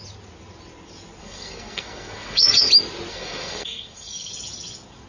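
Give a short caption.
Siri-siri (cucak rawis) songbird calling.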